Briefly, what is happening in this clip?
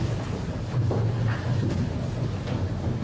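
Footsteps thumping on a raised wooden stage as a group of children walk on and line up, over the murmur and shuffling of a seated audience, with irregular knocks and bumps.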